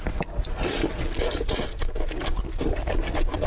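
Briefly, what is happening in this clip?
Close-miked eating of king crab leg meat: wet mouth sounds, chewing and slurping with small clicks.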